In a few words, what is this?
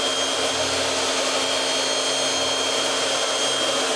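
CNC router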